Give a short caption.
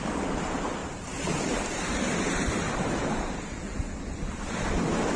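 Small sea waves breaking and washing over a pebble beach.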